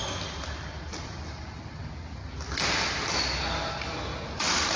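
Badminton rally: a racket strikes the shuttlecock twice, about two seconds apart, with sharp hits, the second slightly louder, ringing in a large hall.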